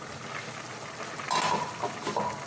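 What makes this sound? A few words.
pot lid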